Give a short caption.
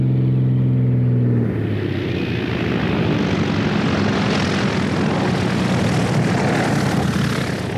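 Light propeller plane's engine running with a steady drone.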